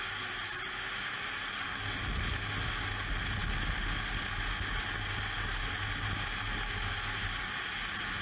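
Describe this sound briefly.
Ski-Doo MXZ 800 snowmobile's two-stroke engine running steadily at speed, its pitch drifting a little.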